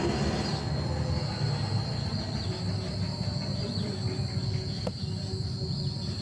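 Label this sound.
rumble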